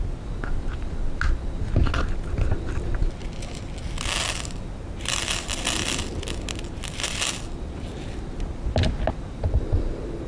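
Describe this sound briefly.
Round diamond-painting drills are pressed onto the sticky canvas with a drill pen, making a few soft clicks.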